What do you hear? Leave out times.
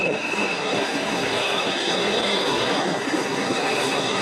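Double-stack container freight cars rolling past on a curve, their wheels squealing in long, high, steady tones that come and go over a continuous rumble of the train.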